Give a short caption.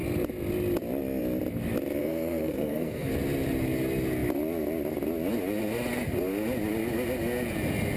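1987 Yamaha YZ490's single-cylinder two-stroke engine, heard from on board while being ridden. The engine note rises and falls over and over as the throttle is opened and closed.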